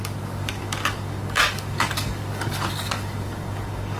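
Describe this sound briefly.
Irregular clicks and taps of clear plastic Blu-ray disc trays being handled and discs being pried off their centre hubs.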